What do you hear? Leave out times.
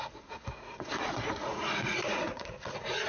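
Handling noise from a plastic Bluetooth selfie stick tripod: scattered sharp clicks and rubbing as its phone clamp and body are worked by hand.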